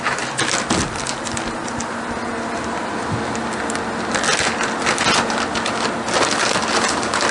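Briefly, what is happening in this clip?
Kitchen handling sounds.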